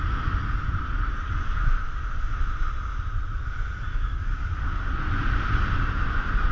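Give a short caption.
Wind buffeting an action camera's microphone during a downhill ski run, a steady low rumble over the rushing hiss of skis sliding through snow.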